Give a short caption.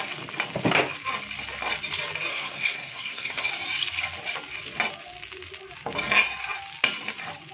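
Butter sizzling as it melts in a hot stainless steel pan, while a utensil stirs it around and scrapes and clicks against the pan.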